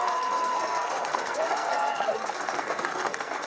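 Outdoor crowd applauding and cheering, with scattered shouts and whoops over the clapping.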